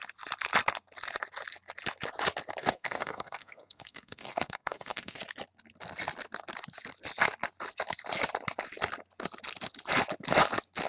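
Foil wrappers of football trading-card packs crinkling and rustling as they are opened and handled, a dense run of irregular crackles and clicks.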